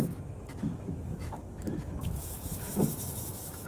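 Steady wind and water noise aboard a small boat at sea, with a few soft low knocks on the deck.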